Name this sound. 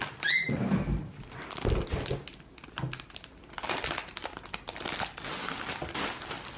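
plastic bag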